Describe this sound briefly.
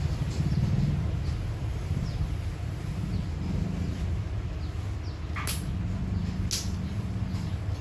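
Outdoor background.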